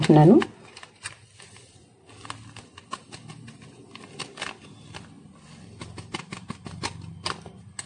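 Plastic sachet of fruit salt crinkling faintly in the hand, with scattered small irregular ticks and crackles, as it is opened and its powder poured out.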